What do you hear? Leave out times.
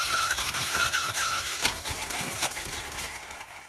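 Radio-controlled car's motor whining high, its pitch sweeping up sharply each time the car speeds up and sinking back between bursts, several times over.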